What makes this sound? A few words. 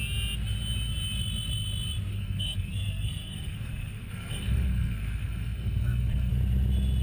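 motorcycle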